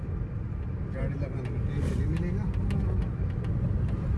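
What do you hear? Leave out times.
Car driving on an open road, heard from inside the cabin.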